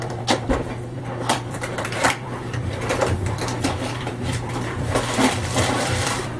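Cardboard packaging being handled: a few sharp knocks and scrapes as a cardboard sleeve is lifted out of its shipping box, then a longer stretch of crinkling plastic wrap as a plastic-wrapped light stand is slid out of the sleeve.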